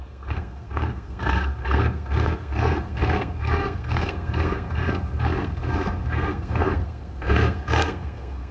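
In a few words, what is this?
boat engine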